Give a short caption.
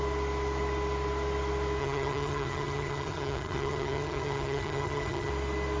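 Truck-mounted concrete boom pump running steadily while its boom unfolds: a diesel engine's low drone with a steady whine over it.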